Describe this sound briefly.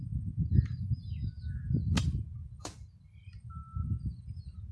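Bow shot: a sharp snap as the bowstring is released.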